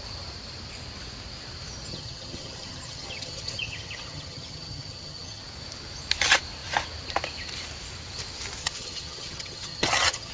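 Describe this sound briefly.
Rural outdoor ambience with a steady high insect drone.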